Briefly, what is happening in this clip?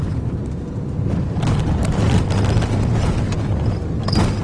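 Inside the cabin of a Nissan NV200 van driving a narrow, rough road: a steady low engine and tyre rumble, with spells of knocking and rattling several times as it goes over the rough surface.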